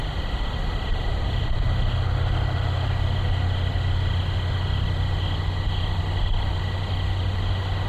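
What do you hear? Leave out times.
Night insects chirring in a steady pulsing chorus over a constant faint high whine.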